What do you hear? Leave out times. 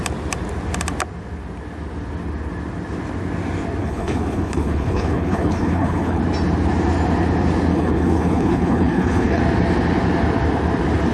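Diesel locomotives of a CN freight train approaching on the near track, their engine drone growing steadily louder as the lead units draw near.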